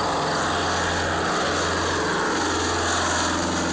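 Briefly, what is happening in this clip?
Aircraft passing low overhead.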